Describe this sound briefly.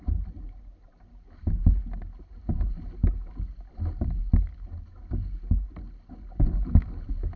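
Water rushing and splashing against the wooden hull of a wa'apa outrigger canoe sailing fast through choppy water. Wind rumbles on the microphone in irregular gusts.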